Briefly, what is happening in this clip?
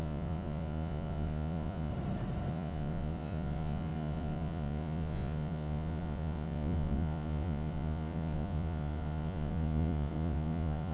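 RiverCat-class ferry's diesel engines droning steadily, heard from inside the passenger cabin.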